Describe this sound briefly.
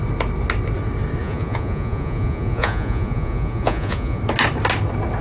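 Small clicks and taps from a precision screwdriver and hands working on a laptop's metal bottom panel, over a steady low hum with a faint whine.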